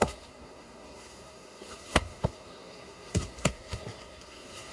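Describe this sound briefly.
Scattered sharp knocks and thuds of heavy stones being picked up, carried and set down, with footsteps on rock and dry leaf litter. Under them runs a steady high insect buzz.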